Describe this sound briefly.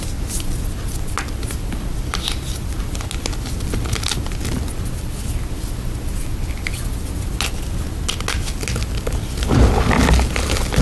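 Dried gym chalk hearts (Ader chalk) being crushed and crumbled: a steady run of sharp dry crackles.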